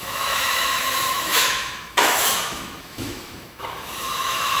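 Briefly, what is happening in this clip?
Wide drywall skimming blade spreading a first coat of joint compound over a butt joint.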